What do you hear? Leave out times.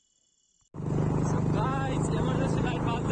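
Crickets chirping in a steady high trill.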